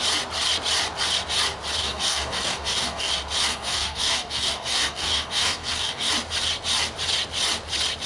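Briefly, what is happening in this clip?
Wooden-frame bucksaw cutting through a log about 4.5 inches thick, in fast, even back-and-forth rasping strokes.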